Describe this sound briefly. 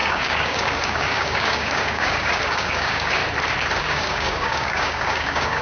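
Ringside crowd applauding, a steady patter of many hands clapping that grows sparser.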